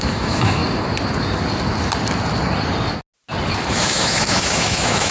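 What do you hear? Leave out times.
Hands rustling through grass and leaf litter while plucking termite mushrooms from the ground, with a few light clicks and snaps.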